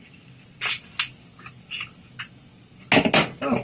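A new wallet's packaging being opened by hand: a few short, scattered rustles and clicks, then a louder burst of handling noise near the end.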